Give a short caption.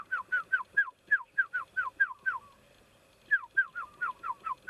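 A man whistling to attract a bird's attention.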